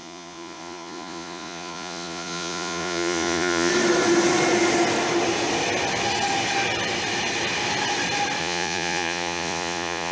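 A locomotive-hauled freight train of loaded flatcars approaches and passes close by at speed. It gets louder up to about four or four and a half seconds in, with a steady pitched hum of several tones from the locomotive, then the wagons keep rumbling past on the rails.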